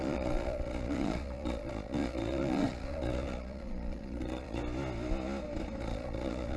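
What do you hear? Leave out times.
Yamaha IT 200 two-stroke dirt bike engine revving up and down over and over while ridden hard off-road, with frequent clattering knocks from the bike over rough ground.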